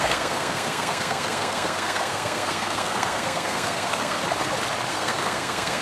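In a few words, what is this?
water splash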